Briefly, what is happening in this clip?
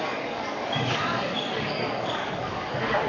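Background voices murmuring in a large gym hall.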